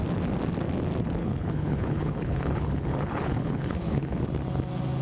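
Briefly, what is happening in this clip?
Drone motors and propellers running, heard from the onboard camera with heavy wind noise on the microphone.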